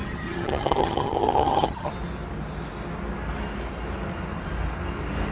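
A faint slurping sip from a paper cup about a second in, lasting about a second.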